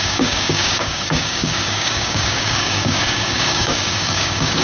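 Chopped chicken breast and onions sizzling in a frying pan as they are stir-fried, with the spatula scraping and knocking against the pan in several sharp taps.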